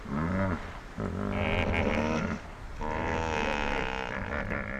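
African elephants of a breeding herd calling: several pitched, rising-and-falling calls in a row, the longest starting about three seconds in.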